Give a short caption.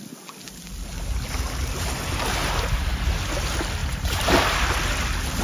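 Wind buffeting the microphone with a low rumble, over small harbour waves washing against the shore.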